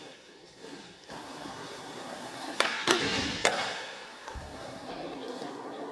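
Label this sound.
skateboard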